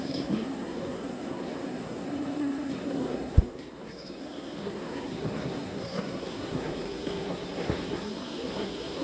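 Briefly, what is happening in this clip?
Steady low hum with short high chirps and light clicks scattered through it.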